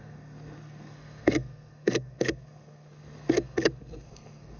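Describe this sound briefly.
Sony A7 III's shutter firing in quick bursts.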